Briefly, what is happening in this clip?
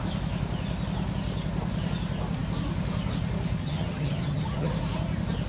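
Birds chirping over and over in the background above a steady low hum, with a few faint sharp clicks.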